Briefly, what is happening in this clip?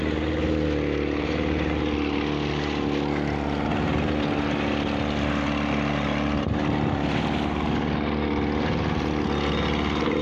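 Outboard motor of a small open boat running steadily under way.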